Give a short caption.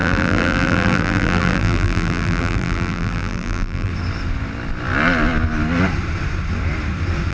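Motocross bike engine revving hard and dropping back again and again as the rider accelerates, shifts and slows around a dirt track, heard from a helmet camera with wind rushing over the microphone.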